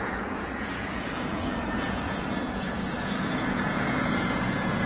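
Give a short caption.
Jet airliners passing low on approach, one after the other. An Aer Lingus Airbus A320's engines swell and fade with a high whine sliding down in pitch.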